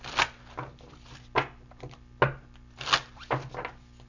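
A deck of tarot cards being shuffled by hand: about six short papery slaps at uneven intervals.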